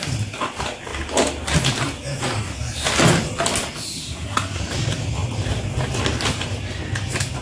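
Hands forcing a mountain-bike tire bead over the rim onto a wheel fitted with a CushCore insert: rubber rubbing and squeaking against the rim amid handling noises, with one sharp knock about three seconds in as the wheel is shifted.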